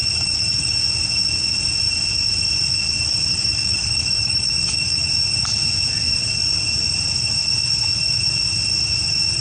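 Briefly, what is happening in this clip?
Steady high-pitched insect drone, one unbroken tone held at an even level throughout, over a low rumble of background noise.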